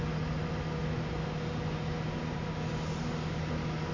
Freeport, Birżebbuġa, Malta - cranes, machines at work
at the Freeport entrance, Birżebbuġa, Malta, cranes moving
(SD702 DPA4060)